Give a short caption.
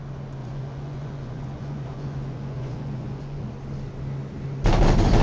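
Gondola cable car cabin riding the haul rope with a steady hum.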